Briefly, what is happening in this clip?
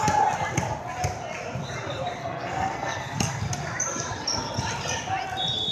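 Indoor volleyball being played: the ball is hit and bounces on the court, with several short high-pitched squeaks. Players' and spectators' voices echo through a large hall.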